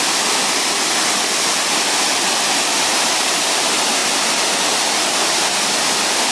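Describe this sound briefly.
Waterfall cascading over rocks into a pool: a loud, steady rush of falling water.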